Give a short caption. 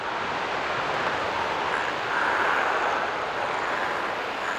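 Sea surf breaking against a rocky cliff foot, with wind.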